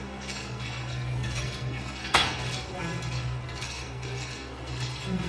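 Metal clinks and rattles from a cable pulldown machine being worked through repetitions, with one sharp metallic clack about two seconds in, over a steady low hum.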